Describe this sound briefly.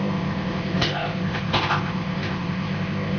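Commercial gas wok burner running at full flame under a wok.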